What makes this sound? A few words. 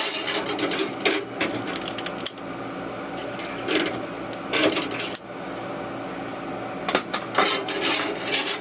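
knife chopping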